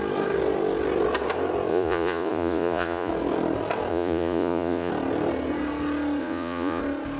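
Beyblade Burst top on an Rb driver spinning across a plastic stadium floor: a steady whirring hum that slowly drops in pitch as the top loses spin, with a few sharp ticks in the first half.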